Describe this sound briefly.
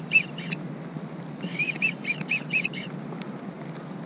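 Wigeon whistles.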